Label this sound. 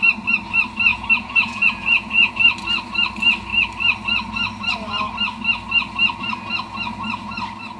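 bird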